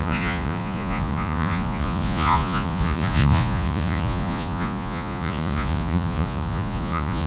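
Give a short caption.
Two dogs playing tug with a rope toy: faint panting and scuffling.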